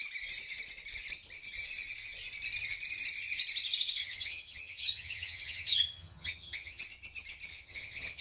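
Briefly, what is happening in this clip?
A flock of peach-faced lovebirds chattering, many shrill chirps overlapping without pause.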